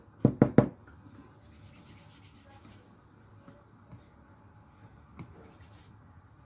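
Three quick sharp knocks close together about half a second in, then hands rubbing together and over a baby's skin, a soft hiss that comes in short stretches.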